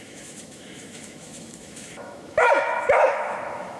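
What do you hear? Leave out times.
A hunting laika barking at game it has found, the way a laika signals quarry for the hunter.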